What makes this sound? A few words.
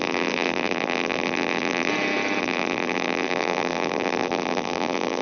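model airplane engine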